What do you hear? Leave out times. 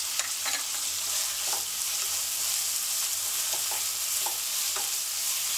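Chicken and vegetables sizzling in hot oil in a nonstick karai while a wooden spatula stirs them, with frequent light scrapes and taps of the spatula against the pan.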